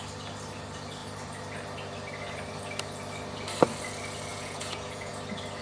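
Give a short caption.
Aquarium water trickling and dripping over a steady hum from the tank's equipment.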